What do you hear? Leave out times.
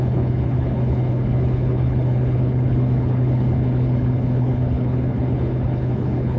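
Light propeller aircraft's engine and propeller running with a steady low drone, heard inside the cabin along with rushing air noise, holding an even pitch and level throughout.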